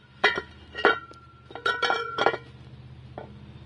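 Hammer striking a punch against the stuck old key in the hub of a steel leaf-blower impeller, to drive the key out. About six sharp metallic strikes, each ringing briefly, the last four in quick succession.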